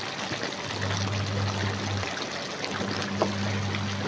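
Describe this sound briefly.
Duck pieces simmering and bubbling in their liquid in a stone-coated wok, with a few sharp knocks and scrapes of a spatula against the pan.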